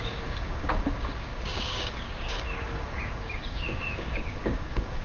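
Birds chirping in short calls over a low wind rumble, with a few sharp knocks and clicks from hands on the car and its roof rack.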